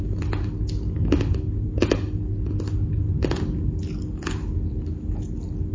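Close-up chewing of crispy fried chicken wing, with irregular short crunches about once or twice a second.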